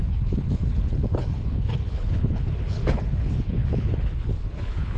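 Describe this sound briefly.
Wind rumbling on the camera's microphone, with irregular footsteps and knocks on the walkway steps beside a roller coaster's lift hill.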